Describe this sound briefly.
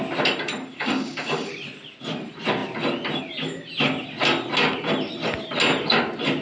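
Irregular metal knocks and rattles from the Surya thresher's sheet-metal feed hopper being handled.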